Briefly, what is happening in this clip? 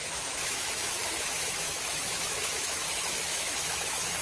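Mountain creek water rushing steadily over rocks.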